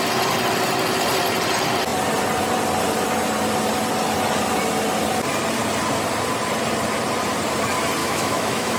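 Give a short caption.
Large engine lathe running, turning a big steel shaft, a steady mechanical drone with a couple of sharp clicks.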